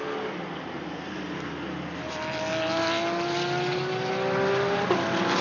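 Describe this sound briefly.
Several race cars accelerating hard through the gears, their engines climbing in pitch and dropping back with each upshift, overlapping one another.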